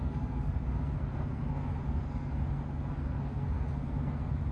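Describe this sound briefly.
Class 150/2 diesel multiple unit's underfloor Cummins diesel engine running steadily, a constant low drone heard from inside the passenger saloon.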